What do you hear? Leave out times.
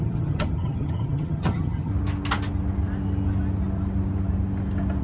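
A steady low machine hum, with a few sharp single clicks scattered through it.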